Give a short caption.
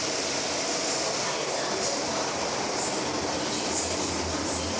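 MTR M-Train electric multiple unit pulling away and accelerating, heard from inside the car: the traction motors give a whine that rises in pitch while the rumble of wheels on rail grows steadily louder.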